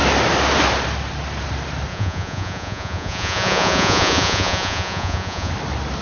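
Small waves washing onto a sandy beach: two swells of surf noise, one right at the start and another about three and a half seconds in. A steady low rumble runs underneath.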